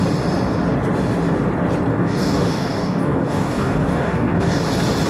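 Damp laundry being pulled from a front-loading washer into a plastic basket: the cloth rustles in short bursts about every two seconds over a steady low machine hum.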